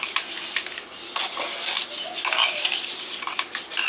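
A plastic measuring spoon scooping baking powder from a can, scraping and clicking against the can's rim in a string of small, irregular clicks and short scrapes.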